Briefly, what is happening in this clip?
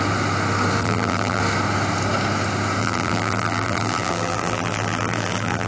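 New Holland M135 tractor's diesel engine running steadily under heavy load at about 1900 rpm while dragging a single-furrow deep plough 60–70 cm through the ground at walking pace.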